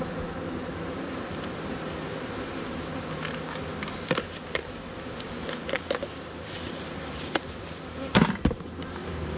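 A mass of honeybees buzzing steadily over the open top bars of a hive box. A few sharp knocks come through, the loudest a cluster about eight and a half seconds in.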